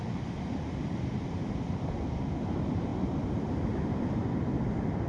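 Steady low rush of ocean surf and wind on the shore, growing slightly louder.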